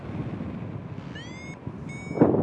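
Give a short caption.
Paragliding variometer beeping: a long steady beep.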